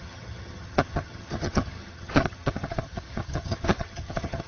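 Typing on a computer keyboard: a run of irregular, quick keystroke clicks.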